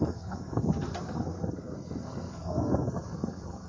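A Komatsu PC210 hydraulic excavator's diesel engine running steadily as the machine shapes an earth embankment with its bucket. Uneven louder noisy bursts come over the rumble, strongest about half a second to a second in and again around three seconds in.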